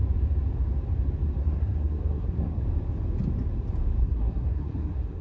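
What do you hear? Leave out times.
A car driving along a city street: a steady low rumble of engine and road noise with no sudden sounds.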